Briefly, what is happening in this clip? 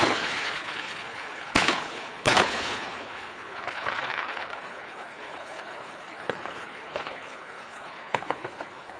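Aerial fireworks shells bursting.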